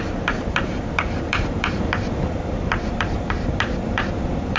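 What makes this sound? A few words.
chalk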